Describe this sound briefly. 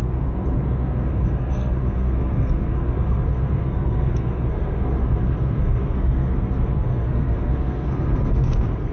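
Steady low rumble of engine and tyre noise heard inside a moving car's cabin.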